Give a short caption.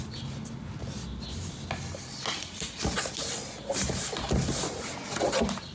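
A sheet of paper being folded and creased by hand, rustling softly with irregular sharp crackles as the folds are pressed down.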